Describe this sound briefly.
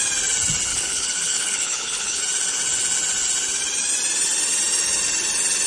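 Power drill spinning a wooden tobacco pipe for polishing.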